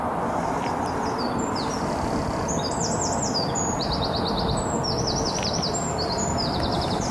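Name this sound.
bird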